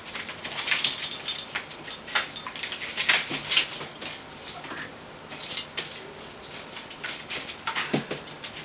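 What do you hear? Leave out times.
An eclectus parrot playing with a ball on the floor of its wire cage makes scattered clicks, taps and rattles. They come in busy clusters.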